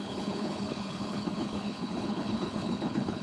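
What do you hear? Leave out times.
A freight train of tank cars rolling past, with the steady clatter of steel wheels on the rails. A steady low hum runs under it.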